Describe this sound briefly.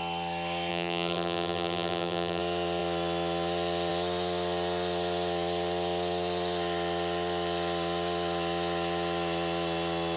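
Small Honda GX25 25cc four-stroke brush-cutter engine starting up and running steadily.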